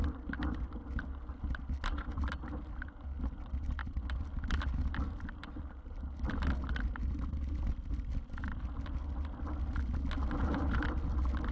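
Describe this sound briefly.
Mountain bike riding over a rough, stony dirt trail: a steady wind rumble on the microphone with constant rattling and knocks from the bike jolting over stones and roots.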